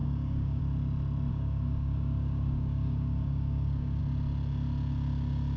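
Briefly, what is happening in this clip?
Mercury F3.5 four-stroke outboard motor (the same unit as the Tohatsu MFS 3.5), a small single-cylinder engine, running steadily at constant throttle under way on an inflatable boat.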